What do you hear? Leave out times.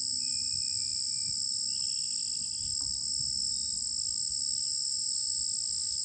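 Steady, high-pitched insect chorus droning without a break.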